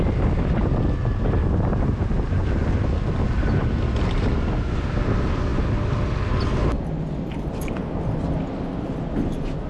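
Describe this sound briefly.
Motor scooter engine running with wind rushing over the helmet-mounted microphone while riding through city traffic.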